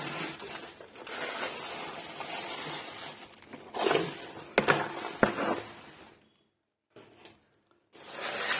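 Plastic bags crinkling and rustling as things are pushed aside by hand, with two sharp knocks about four and a half seconds in and a brief pause near the end.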